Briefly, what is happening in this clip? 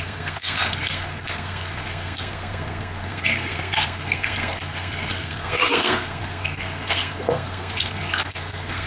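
Eating at a table: scattered light clicks and taps of utensils against bowls, with chewing, over a steady low hum.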